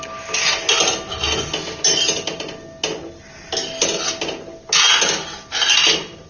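Metal spoon scraping and clinking against a metal kadai as vermicelli cooking in milk is stirred, in irregular strokes of uneven loudness.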